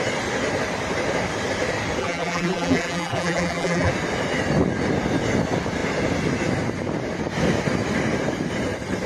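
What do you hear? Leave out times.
Diesel-hauled freight train passing close by.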